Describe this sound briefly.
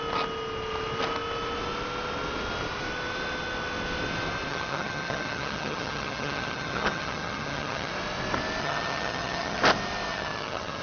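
Model airplane's engine running steadily, heard from a camera on board the plane.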